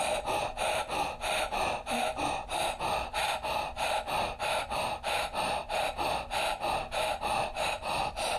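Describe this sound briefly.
A woman breathing rapidly and evenly in and out through a rounded mouth.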